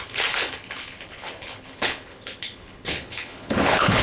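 Cardboard rustling and scraping as a large shipping box is opened by hand: a few short rustles, then louder, steadier scraping and rubbing of cardboard from about three and a half seconds in.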